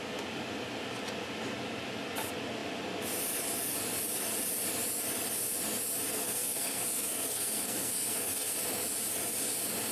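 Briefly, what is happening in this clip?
Airbrush spraying heavily thinned paint at raised air pressure and flow.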